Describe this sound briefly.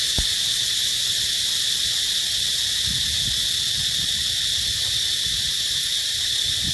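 A steady, high-pitched insect drone, holding one pitch.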